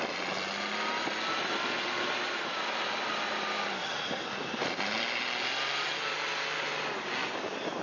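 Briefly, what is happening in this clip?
Off-road 4x4 vehicle's engine revving hard, its pitch rising and falling several times over a loud, steady rush of noise.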